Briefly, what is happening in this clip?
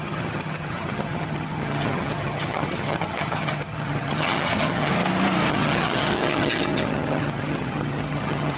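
Quad bikes (ATVs) riding past one after another, their engines revving up and easing off.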